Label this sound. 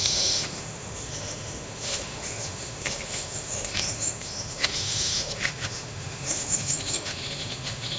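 birds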